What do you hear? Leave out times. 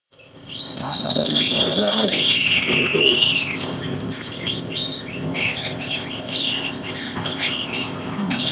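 Caged domestic canaries.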